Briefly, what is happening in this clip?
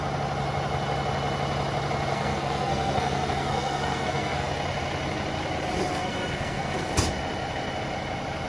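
Fire truck's diesel engine idling steadily at close range.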